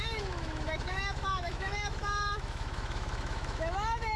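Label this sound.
tractor engine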